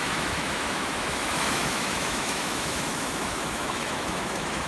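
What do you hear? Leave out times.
Shallow surf washing over flat wet sand.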